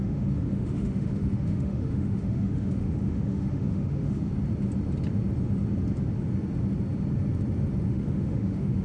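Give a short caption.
Steady cabin noise aboard a Boeing 787-9 Dreamliner airliner: a low, even rumble with a faint steady hum, unchanging throughout.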